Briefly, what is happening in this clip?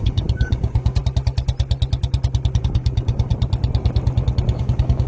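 A motorcycle engine running close by at a low, steady speed, its firing pulses rapid and even.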